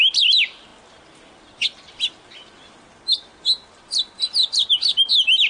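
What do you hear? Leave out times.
Male house finch singing.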